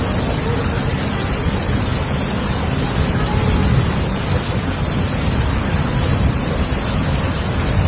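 Rain falling steadily on a concrete rooftop: an even, unbroken hiss.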